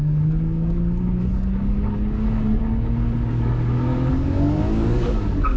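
Nissan Skyline R32 GT-R's RB26DETT straight-six with a big HKS T04R single turbo, heard from inside the cabin while accelerating: the engine note climbs steadily for about four seconds, dips briefly about four and a half seconds in, then climbs again.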